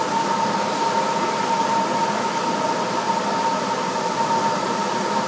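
Shop vac running steadily with a constant whine over a rushing hiss, its hose sucking drain water out of a commercial dish machine's tank in place of the broken drain solenoid.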